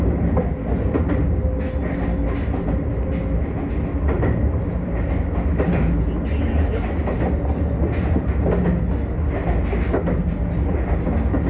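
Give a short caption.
Omi Railway electric train running along single track, heard from inside the cab: a steady low rumble of wheels on rail with repeated clicks over the rail joints and a faint hum underneath.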